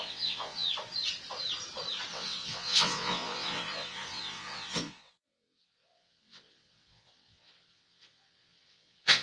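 Chickens peeping and clucking in quick, repeated falling chirps, which cut off abruptly about four and a half seconds in. Near silence follows, with a few faint ticks and one sharp click near the end.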